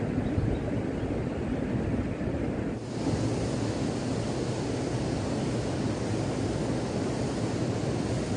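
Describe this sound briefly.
Steady rush of flowing river water mixed with wind on the microphone.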